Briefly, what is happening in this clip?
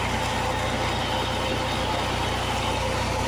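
Irrigation tubewell running: a steady low drone from the pump drive, with water rushing out of the discharge pipe into the tank.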